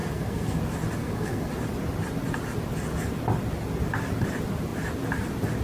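Dry-erase marker writing on a whiteboard: faint strokes of the felt tip with a few light taps as the pen meets the board, the sharpest about three seconds in.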